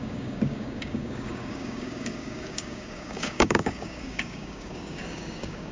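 A mobile phone that is filming falls and knocks against hard surfaces: a quick cluster of sharp knocks and clatter about three seconds in, among a few lighter handling clicks.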